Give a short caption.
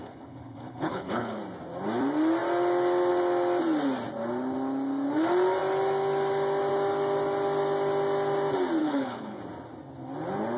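1975 Camaro Super Street dirt car's 355 cubic-inch small-block Chevy V8 (12:1 compression, 180-degree crossover headers) revved repeatedly from idle: a string of quick blips rising and falling.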